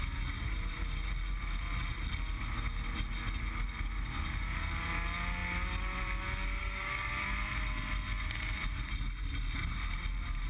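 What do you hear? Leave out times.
Dirt-track race car's engine heard loud from inside the stripped cockpit, running hard. Its pitch climbs.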